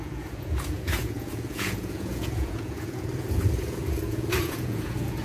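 A motorbike engine running steadily with a low rumble, with a few short sharp clicks and knocks over it, the loudest a little under four and a half seconds in.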